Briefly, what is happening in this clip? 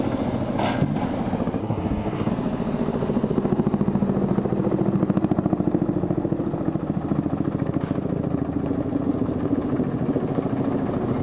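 Diesel engine of a tracked log loader running steadily as its grapple swings logs, with a few sharp knocks of log and grapple.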